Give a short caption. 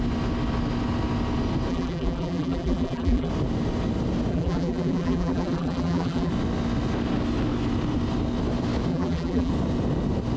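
Honda CB Twister 250F single-cylinder engine running at a steady cruising speed, with heavy wind rush on the microphone.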